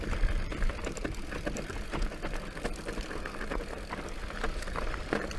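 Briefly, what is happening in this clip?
Orbea Rallon enduro mountain bike rolling down a rocky scree trail: tyres crunching over loose stones and the bike rattling, with many short clicks and knocks over a constant low rumble.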